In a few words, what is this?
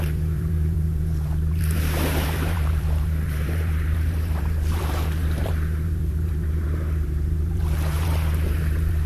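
ocean waves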